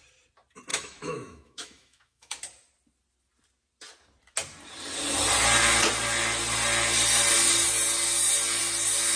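Small bench belt sander switched on about four and a half seconds in, its motor spinning up and then running steadily with a hum, a whine and a hiss, while a wooden hammer handle is sanded down on the belt to fit the head. A few light knocks of handling come before it starts.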